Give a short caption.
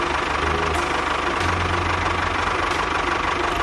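Tractor engine running steadily at low speed, a low knocking rumble that goes on unbroken while the toy tractor drives.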